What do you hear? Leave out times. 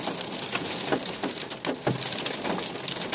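Heavy rain pouring down.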